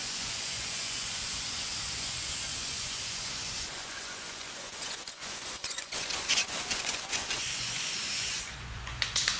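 Aerosol can of high-strength spray contact adhesive hissing: one long steady spray, then several shorter, louder sprays. Near the end comes a rattle of quick clicks.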